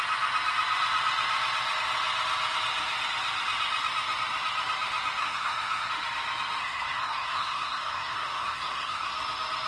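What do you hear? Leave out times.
Model railway passenger cars rolling over the track of a trestle, their wheels and couplers making a steady rattling clatter that fades slightly as the train moves on.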